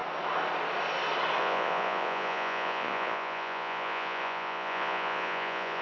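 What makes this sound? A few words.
jet engine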